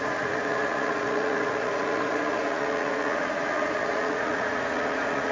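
A standing LGB model RhB electric railcar's standstill sound, a steady electric hum made of several held tones. It dips away just before the end.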